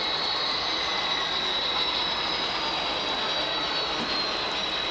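HO scale model freight train rolling past close by, a steady running noise with a high whine that drifts slightly lower in pitch.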